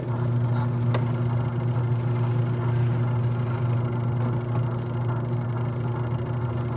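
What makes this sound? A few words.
washing machine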